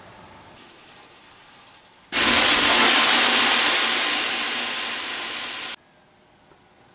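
Water ladled onto the hot stones of a sauna heater, hissing into steam (löyly). The loud hiss starts suddenly about two seconds in, fades slowly, and cuts off sharply about five and a half seconds in; before it there is only faint room tone.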